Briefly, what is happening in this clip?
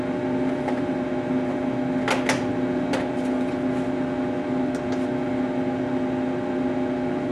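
Steady electrical hum, several even tones held level throughout, typical of an AC arc welder's transformer switched on and idling.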